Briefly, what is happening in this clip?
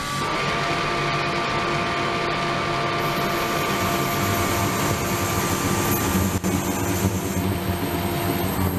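Steady machine drone from an ultrasonic tank in operation.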